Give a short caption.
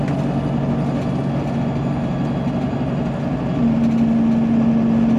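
Cummins-engined MAN 18.240LF single-deck bus with a Voith four-speed automatic gearbox, heard from inside the saloon while under way.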